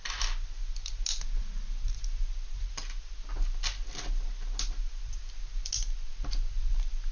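LEGO plastic bricks being handled and pressed together, giving irregular sharp clicks and taps.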